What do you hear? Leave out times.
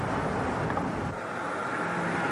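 Steady road traffic from cars driving past.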